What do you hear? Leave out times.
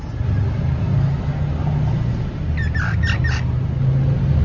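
Baby palm squirrels squeaking in quick clusters of short, high chirps.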